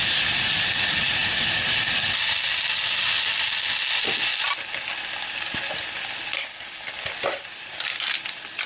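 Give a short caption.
Chopped green onion, onion and garlic stir-frying in a pot, a steady sizzling hiss, stirred with long metal chopsticks.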